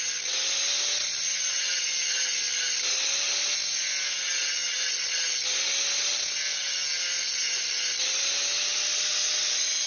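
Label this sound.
power tool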